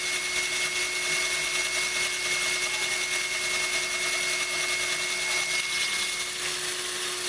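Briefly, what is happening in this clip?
Power drill running steadily as its bit grinds into a glass bottle under a stream of water from a hose spray nozzle. The sound grows a little louder.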